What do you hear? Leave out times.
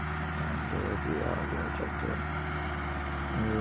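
Massey Ferguson 385 tractor's diesel engine running steadily at full throttle, straining to pull a loaded sand trolley up a steep ramp.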